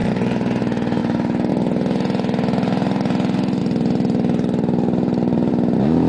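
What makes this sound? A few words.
model airplane engine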